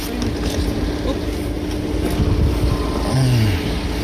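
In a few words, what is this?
car engine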